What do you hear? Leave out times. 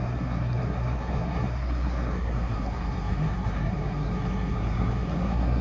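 Case IH MX240 tractor's 227 hp diesel engine running steadily as the tractor drives.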